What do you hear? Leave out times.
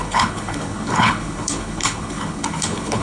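Plastic K'nex rods and connectors clicking and snapping together as they are pushed into place: irregular small clicks.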